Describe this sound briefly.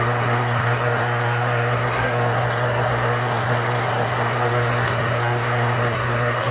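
Metal lathe running with a steady motor hum during a single-point threading pass that chases a damaged thread.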